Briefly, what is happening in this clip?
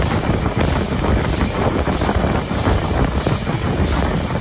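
LSWR T3 class 563 steam locomotive and its train running, heard on board.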